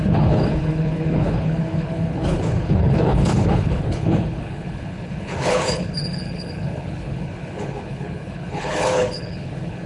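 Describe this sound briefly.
ET2M electric multiple unit heard from inside the passenger car while running.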